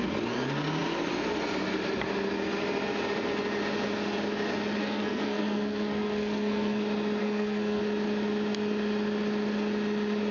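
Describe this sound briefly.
Electric juicer switching on.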